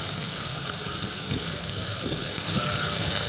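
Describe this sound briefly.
Small electric spice grinder running with its lid button held down, its blades coarsely grinding coriander seeds.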